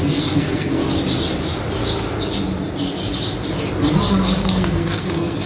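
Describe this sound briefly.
Small birds chirping busily and without pause, a quick run of short, high notes, with a few brief low notes coming in now and then.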